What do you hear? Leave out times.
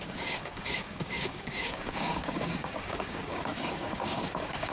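Fresh coconut flesh being grated out of a half shell with a hand scraper.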